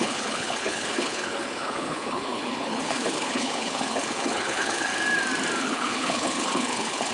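Railjet passenger coaches rolling past, wheels clicking over the rail joints. Over them a siren wails, rising and falling in pitch about every four seconds.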